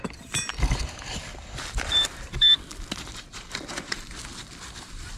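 Metal detector giving two short high beeps about half a second apart a little past one and a half seconds in, over scattered knocks and scrapes of digging for the target in soil.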